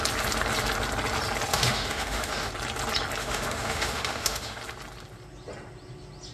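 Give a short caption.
A bracken-and-bean braise bubbling at a simmer in a pan.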